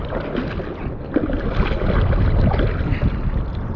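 Wind buffeting the microphone, with scattered small scrapes and knocks of a knife cleaning a fish on the inflatable kayak's hull.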